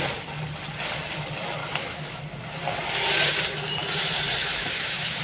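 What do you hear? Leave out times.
A plastic bag of sugar crinkling as it is handled and opened.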